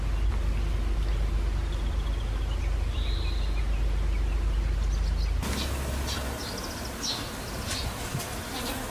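Outdoor background noise: a steady low rumble with a few faint high bird chirps. About halfway through the rumble drops away and short, high chirps and clicks come in over quieter ambience.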